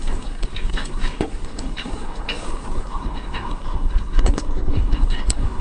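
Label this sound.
drill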